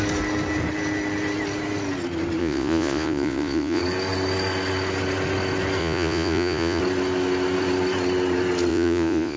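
Quad bike (ATV) engine running at a steady throttle. Its pitch dips about a quarter of the way in, rises again, and falls off near the end.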